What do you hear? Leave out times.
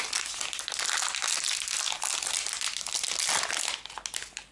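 Printed paper wrappers being crinkled and torn off bars of soap by hand: long spells of dense crackling, with a quieter stretch of a few light rustles and clicks in between.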